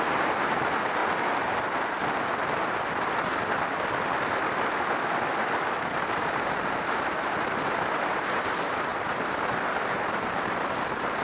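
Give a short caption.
Steady rush of wind over a helmet-mounted camera on a motorcycle cruising at road speed, with the engine and tyre noise blended in underneath.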